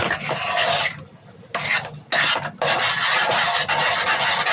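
Metal spoon scraping and stirring thick cornflour halwa paste around a stainless steel pan. The stirring stops briefly about a second in, there are two sharp clinks of metal on the pan near the middle, and then steady scraping resumes.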